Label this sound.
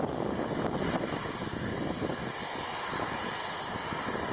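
jet engine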